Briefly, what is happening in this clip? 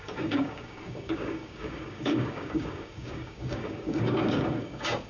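A 6 mm tap, turned by hand through the drill press spindle, cutting a thread into an iron square tube: faint scraping and small clicks as it is worked back and forth to break the chips.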